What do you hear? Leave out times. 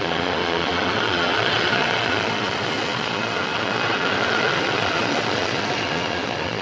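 PKP Intercity passenger carriages rolling past a platform, with a steady, continuous noise of their wheels running on the rails.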